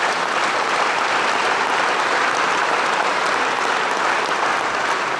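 A large seated audience applauding steadily, many hands clapping at once.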